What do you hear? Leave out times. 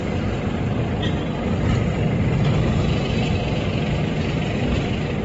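A car driving along a road: a steady low rumble of engine and tyres.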